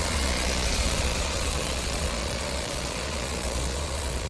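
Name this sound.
bus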